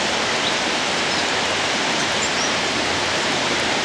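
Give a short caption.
Steady rush of flowing water, an even, unbroken hiss.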